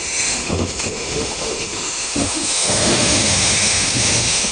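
African elephant's trunk sniffing and blowing air at close range in soft, breathy hisses as it inspects a person's grazed knee.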